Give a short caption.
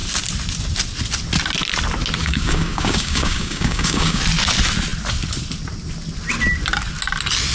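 Footsteps crunching and crackling through dry leaves, twigs and brush on the forest floor, irregular and uneven.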